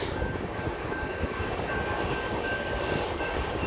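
Railroad crossing bell ringing in short repeating dings as the crossing gates lift after the train has passed, over a low steady rumble from the train.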